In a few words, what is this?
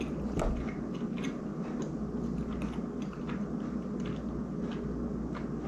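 chewing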